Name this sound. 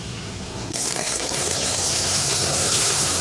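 string trimmer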